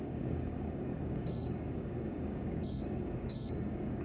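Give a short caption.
Keypad beeps from an A-Techel Thermo truck-refrigerator temperature controller as its buttons are pressed to step through settings. Nine short high beeps.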